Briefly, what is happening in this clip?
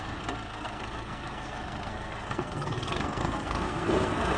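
Kubota M6040SU tractor's diesel engine running under load as it pulls a disc plough through wet soil.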